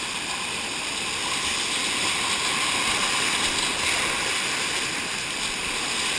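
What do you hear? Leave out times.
Whitewater rapids rushing and splashing around a kayak, heard up close from the boat.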